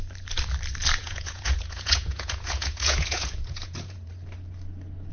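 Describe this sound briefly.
A foil trading-card pack wrapper being torn open and crinkled, with the cards inside handled.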